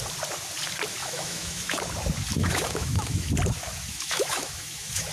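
Footsteps through wet mud and swamp grass, with scattered rustling and snapping of stems and two heavier low thuds about two and a half and three and a half seconds in.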